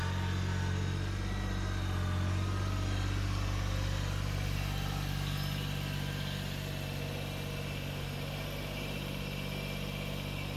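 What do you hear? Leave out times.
Kubota BX25D compact tractor's three-cylinder diesel engine running steadily.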